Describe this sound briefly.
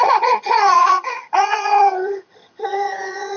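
A baby yelling: a run of loud, quickly changing cries.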